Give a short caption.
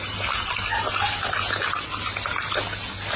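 A pit bull-type dog chewing food and smacking its lips: a steady run of irregular short clicks and smacks.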